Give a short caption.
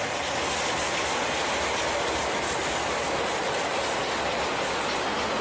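Norfolk Southern intermodal freight train of trailers on flatcars rolling past: steady steel-wheel rumble on the rails with a running clickety-clack of wheels over the track joints.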